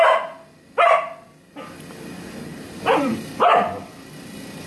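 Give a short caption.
Samoyed dog barking in play, about a dozen short, sharp barks in three runs.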